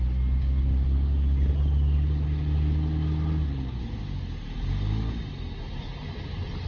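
A pickup truck's engine running close by with a steady low hum, then dropping in pitch and fading about three and a half seconds in as it drives past.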